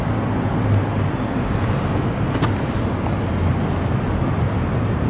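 Outdoor street ambience: a steady low rumble of distant traffic, with one faint click about two and a half seconds in.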